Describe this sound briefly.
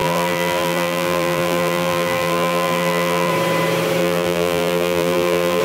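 Craftex CX125HC benchtop thickness planer running, with the shop vacuum connected to it: an even hum over a hiss, with a few steady whining tones.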